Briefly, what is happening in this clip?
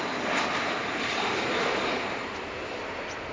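J-AIR Embraer E170's twin GE CF34 turbofans on short final to land, a jet roar with a steady high whine.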